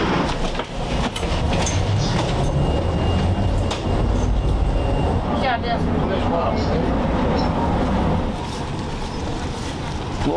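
A tram running on its rails: a steady low rumble with scattered clicks.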